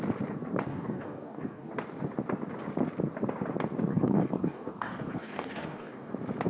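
Many fireworks and firecrackers going off across a wide area, a dense stream of distant, overlapping bangs and pops of varying strength. One sharper crack stands out about five seconds in.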